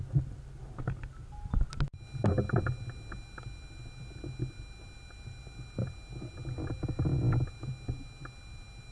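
Handling noise from a rifle-mounted scope camera as the rifle is swung about: irregular bumps, knocks and rubbing over a low rumble. From about one and a half seconds in there is also a faint steady high whine.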